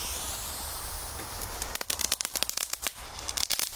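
Korsar-4 firecracker with an effect going off. It hisses for about two seconds, the hiss dipping and then rising in pitch, then breaks into a rapid, irregular run of sharp crackling pops.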